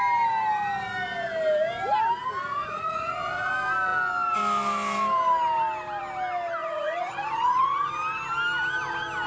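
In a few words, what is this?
fire truck siren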